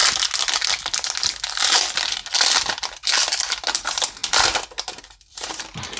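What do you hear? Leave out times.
Pokémon Darkness Ablaze booster pack wrapper being torn open and crinkled in the hands.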